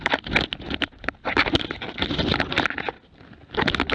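Handling noise from an action camera worn by a running jämthund (Swedish elkhound): fur and harness scraping and rubbing over the microphone in uneven bursts of crackling and clicking.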